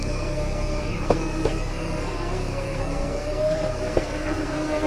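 Longboard wheels rolling on a concrete path: a steady rumble with a faint drifting hum, and a few short clacks as the wheels cross cracks in the pavement.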